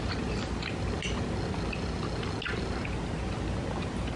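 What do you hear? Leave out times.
Soft, close-up chewing of ribeye steak.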